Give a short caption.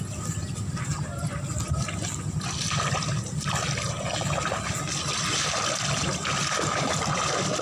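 Footsteps on wet grass.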